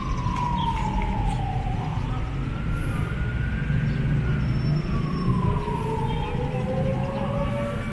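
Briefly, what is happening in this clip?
A siren wailing in slow cycles.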